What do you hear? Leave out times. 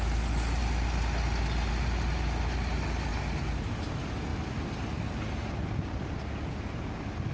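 International DT466 turbo diesel of a digger derrick truck running with the PTO engaged, the hydraulic pump giving a steady whine that dips briefly a few times as the boom works.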